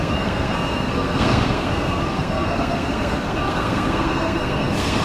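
Hohhot Metro Line 2 subway train standing at an underground platform, its onboard equipment running with a steady hum and a high-pitched whine. Two short hisses come through, about one and a half seconds in and near the end.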